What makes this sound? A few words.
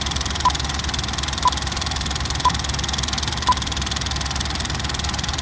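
film projector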